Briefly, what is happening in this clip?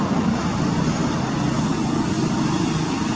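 Steady rumble of motor vehicle traffic.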